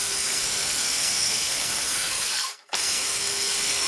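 Makita circular saw cutting through 18 mm plywood, a steady hiss of the blade in the wood that breaks off for a moment about two and a half seconds in.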